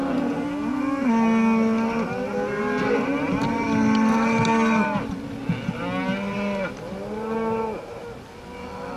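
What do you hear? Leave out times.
A herd of beef cows and calves mooing and bawling, many calls overlapping one another without a break.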